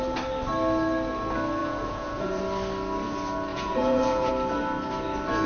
Via Marconi, Bolzano BZ, Italia - 25.10.19 - Orologeria Fausinelli
Alle ore 17 suonano vari orologi, l'orologiaio Gioacchino Faustinelli si aggira nel negozio e aziona altri orologi. Entra un cliente. Apertura della porta e uscita in via Marconi.